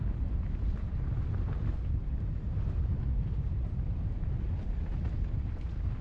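Wind buffeting the microphone of a mountain bike on a trail descent, a steady low rumble, with scattered clicks and rattles from the bike and tyres over the ground.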